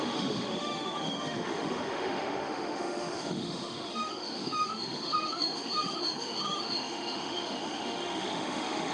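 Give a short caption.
ICE 2 (DB Class 402) train moving slowly along the platform.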